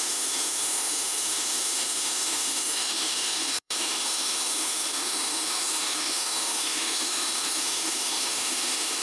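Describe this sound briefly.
Homemade belt grinder running, its abrasive belt sanding a wooden knife handle.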